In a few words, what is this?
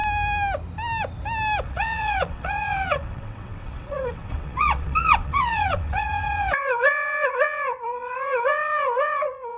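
dog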